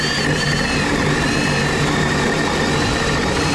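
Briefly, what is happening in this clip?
Milwaukee Fuel Hole Hawg right-angle drill boring a hole a little over 2 inches wide through a wooden floor joist with a self-feed bit: a steady motor whine under load.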